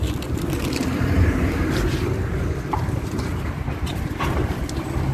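Wind buffeting the phone's microphone as an uneven low rumble, over faint outdoor street background, with a couple of light ticks.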